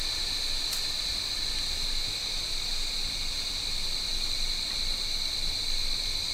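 Steady chorus of crickets and other insects, a continuous high-pitched buzz, over a constant low rumble.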